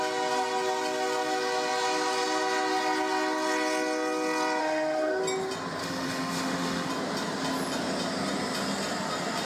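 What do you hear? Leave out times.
Union Pacific diesel locomotive horn sounding a chord: a short blast.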